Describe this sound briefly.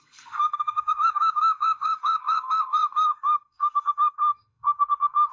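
Zebra dove (perkutut) calls used as a lure call for wild doves.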